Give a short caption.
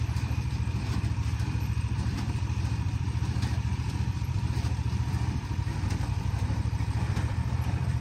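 Tractor engine running steadily as it pulls a working New Holland small square baler, with the engine's low, even drone the loudest sound.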